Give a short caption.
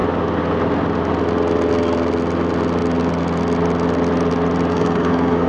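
Cessna 150's four-cylinder piston engine and propeller running steadily in flight over a constant rush of wind.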